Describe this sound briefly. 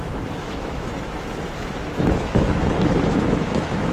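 Heavy rain falling steadily.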